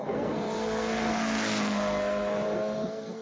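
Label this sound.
race car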